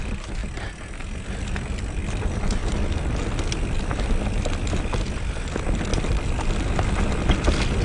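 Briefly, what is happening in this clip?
Mountain bike riding fast down a dirt forest singletrack, heard from a camera on the rider: a steady low rumble of tyres on the trail and wind on the microphone, broken by scattered sharp knocks and rattles from the bike over bumps.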